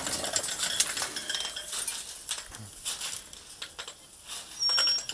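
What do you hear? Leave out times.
Gravel and small rocks clinking and rattling against the metal scoops and chutes of a playground bucket elevator.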